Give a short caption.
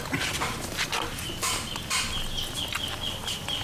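Chickens clucking in the background, with scattered sharp clicks and taps as a knife cuts into and prises open a cooked turtle's shell.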